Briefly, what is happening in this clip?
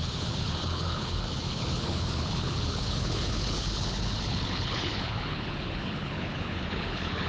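Steady road traffic on a rain-wet road: motorbike and bus engines passing, with tyres hissing on the wet asphalt.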